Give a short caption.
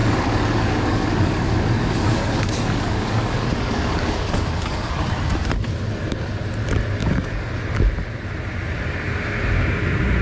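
Fire truck's diesel engine running, heard from on board as a steady low drone under a dense rumble.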